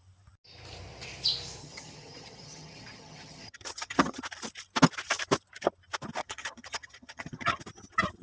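A plastic bag crinkling and rattling as it is opened and handled, with sharp crackles and clicks. Near the end, several short clucking calls from chickens.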